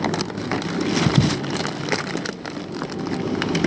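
Plastic fish-shipping bags crinkling and crackling as they are handled and lifted out of the box, with a single dull thump about a second in.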